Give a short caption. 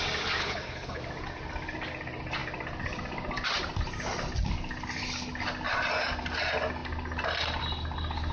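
Light clicks and taps from multimeter test probes being handled and placed on solder points of a television circuit board, over a steady low hum and background noise.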